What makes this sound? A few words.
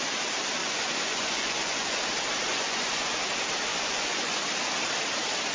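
waterfall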